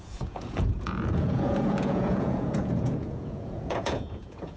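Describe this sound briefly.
Fiat Ducato van's side sliding door being opened. A sharp click as the handle releases the latch.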